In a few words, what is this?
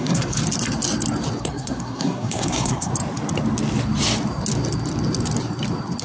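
dog tags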